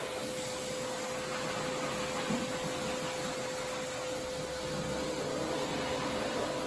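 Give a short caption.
Pet blow dryer at a self-serve dog wash running steadily, air rushing through its hose with a steady whine as it is worked over a wet dog's coat.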